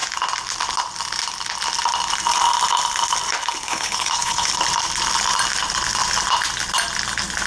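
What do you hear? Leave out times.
A metal fork whisking eggs in a glass bowl: fast, continuous clinking of fork against glass.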